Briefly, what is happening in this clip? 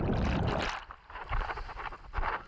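Water rushing and splashing, with wind buffeting the action camera's microphone.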